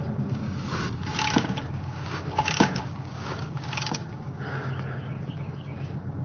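Socket ratchet clicking in four short bursts about a second and a half apart, the pawl ratcheting on each back-swing as it runs in the oil drain plug.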